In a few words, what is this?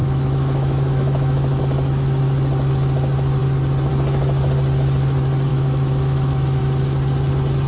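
rushing water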